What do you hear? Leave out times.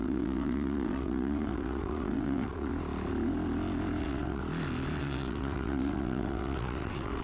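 Dirt bike engine running under load up a rough trail, heard on board.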